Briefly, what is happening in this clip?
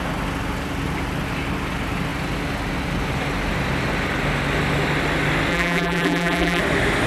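A semi truck with a box trailer drives past on the road.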